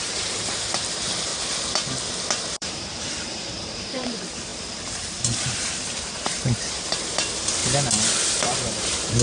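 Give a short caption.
Chopped tomatoes and onions sizzling in an aluminium kadai, stirred with a metal spatula that clicks sharply against the pan now and then.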